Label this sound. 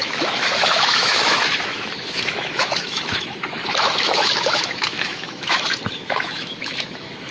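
water splashing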